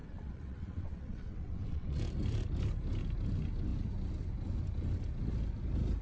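A car driving: steady low road and engine rumble, with a few brief clicks about two and a half seconds in and again near the end.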